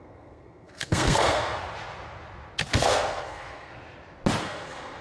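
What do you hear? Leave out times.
Fireworks shells going off.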